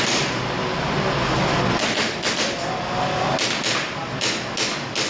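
Airsoft pistol firing double taps: about ten sharp pops in quick pairs, with pauses of a second or more between the pairs.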